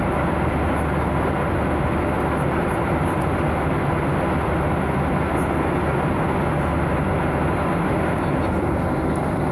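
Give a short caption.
Steady jet airliner cabin noise at cruise: the even rush of the engines and airflow, heaviest and deepest in the low range, with a faint steady hum and no change in level.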